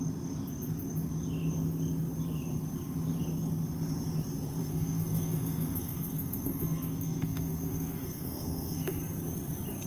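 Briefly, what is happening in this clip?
Late-summer insect chorus: crickets and other insects trilling steadily, one pulsing trill constant and higher buzzes coming and going. Under them runs a steady low drone.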